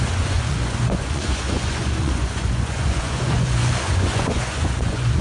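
Fishing boat under way while trolling: a steady low engine hum with water rushing in the wake and wind buffeting the microphone. A few sharp clicks cut through, about a second in and twice near the end.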